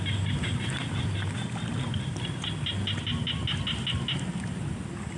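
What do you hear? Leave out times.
Small paddy frogs calling.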